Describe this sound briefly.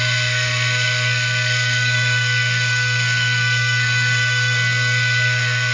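CNC router spindle running at a steady speed while its bit mills a quadcopter arm out of a flat sheet: a constant loud hum with several steady whining tones above it.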